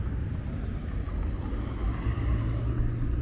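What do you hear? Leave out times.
City street traffic: a steady low rumble.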